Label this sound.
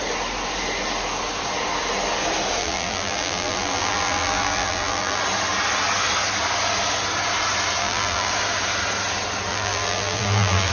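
shower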